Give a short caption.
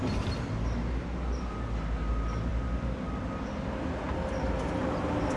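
Road traffic passing close by.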